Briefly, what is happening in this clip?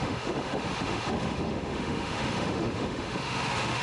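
Wind buffeting the microphone.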